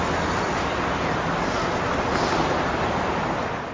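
City street traffic noise: a steady hum of passing cars.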